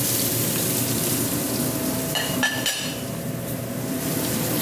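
Julienned vegetables sizzling in olive oil in a skillet over medium heat, a steady frying hiss. Three short ringing clinks come a little past the middle, and the hiss is a little softer after them.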